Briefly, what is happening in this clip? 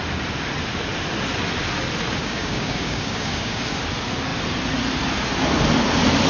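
Street traffic on a wet road.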